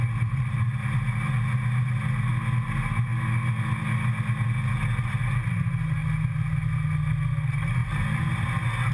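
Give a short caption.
Side-by-side utility vehicle's engine running steadily as it drives along a dirt trail, its pitch rising and falling a little several times as the speed changes, over a steady rush of noise.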